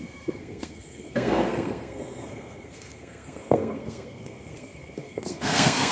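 Diwali firecrackers going off: a bang about a second in and a sharp crack about three and a half seconds in. Near the end a ground fountain firework (anar) starts with a loud, steady rushing hiss of sparks.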